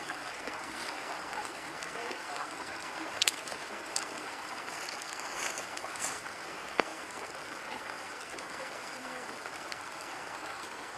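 Steady hiss of running water over stones, with a few short sharp clicks on top. The sound cuts out to silence for a moment at the very end.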